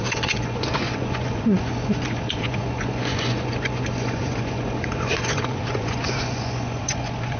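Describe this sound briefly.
A person biting into and chewing a ripe, juicy peach close to the microphone. Wet mouth clicks and smacks come at irregular moments.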